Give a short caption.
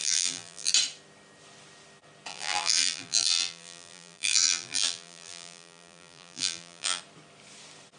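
Knife and halved fruit and vegetables clattering and knocking on a glass chopping board.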